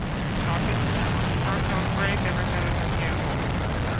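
Soyuz rocket's first stage, four strap-on boosters and the core engine, rumbling steadily as it climbs just after liftoff, with faint voices underneath.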